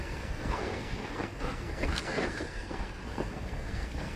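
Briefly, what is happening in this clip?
Wind rushing over the camera microphone of a mountain bike descending a dirt trail, with tyres on the dirt and scattered clicks and rattles from the bike.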